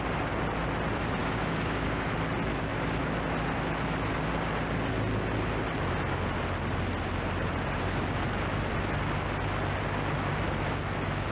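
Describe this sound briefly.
Legal Eagle ultralight's two-cylinder horizontally opposed engine and propeller running steadily in flight, with heavy rushing wind and propeller noise over the microphone.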